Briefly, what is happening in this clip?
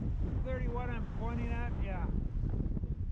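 Wind buffeting the microphone of a racing sailboat heeled upwind, with water rushing and splashing along the hull.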